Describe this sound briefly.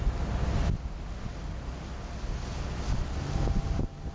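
A motorboat's engine running steadily while the boat is underway, with heavy wind noise on the microphone.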